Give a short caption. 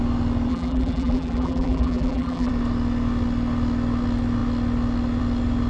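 Outdoor unit of a Rheem heat pump running in heating mode, close up with its panel open: a steady compressor hum over the fan's rush, on a system likely overcharged.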